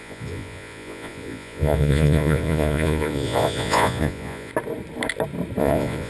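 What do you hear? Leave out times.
Scuba diver breathing through a regulator, heard underwater.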